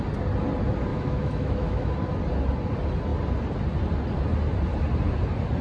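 Steady low rumble of ship and port cargo-handling machinery, with a faint hum running through it.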